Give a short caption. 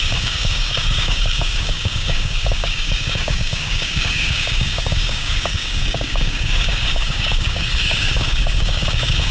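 Skis sliding over groomed snow: a steady scraping hiss dotted with many small clicks and chatter, over a low rumble of wind buffeting the camera's microphone.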